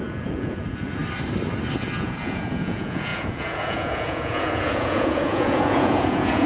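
Airbus A320 jet engines at take-off thrust as the airliner rolls, lifts off and climbs away: a steady rushing engine noise that grows louder over the second half.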